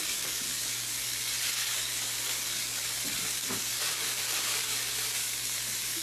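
Shrimp sizzling in olive oil in a frying pan, with scattered small pops. A low steady hum comes in about half a second in and stops near the end.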